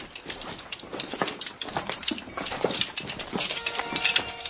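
Footsteps crunching and scuffing on a salt-crusted tunnel floor, an irregular run of small clicks. A steady tone of several pitches comes in near the end.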